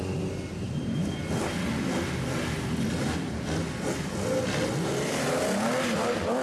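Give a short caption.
Lowered kaido-racer cars with straight-piped exhausts revving their engines over and over as they pull away slowly, the pitch climbing and dropping with each blip.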